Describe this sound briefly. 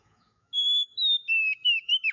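Oriental magpie-robin singing loud, clear whistled phrases of quick notes, many sliding downward.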